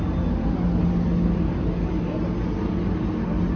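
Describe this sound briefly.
Steady low rumble and hum of an aquarium hall, the kind made by tank pumps and ventilation, with no distinct events.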